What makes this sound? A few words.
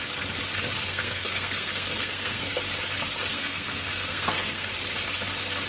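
frying fish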